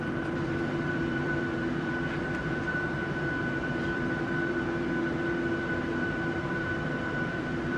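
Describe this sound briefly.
Airliner's jet engines running at taxi power, heard inside the cabin as a steady hum with several held tones.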